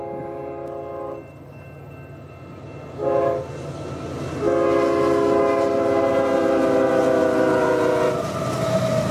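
Horn of the Canadian Pacific lead locomotive CP 8758, a GE ES44AC diesel, sounding for the grade crossing: a long blast that stops about 1.2 s in, a short blast about three seconds in, then a long blast of nearly four seconds. The diesel rumble of the approaching train grows louder underneath, and the locomotives pass close by near the end.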